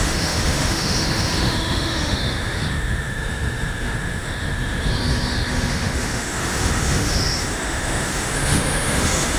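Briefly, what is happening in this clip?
Motor and propeller of a Hobbyking Breeze FPV model plane whining in flight, heard from its onboard camera, with air rushing over the camera.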